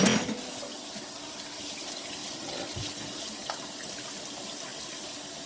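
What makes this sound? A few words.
water tap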